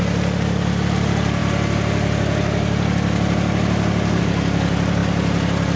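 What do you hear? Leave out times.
John Deere tractor's diesel engine running steadily at low revs, heard from the driver's seat as a constant, even drone.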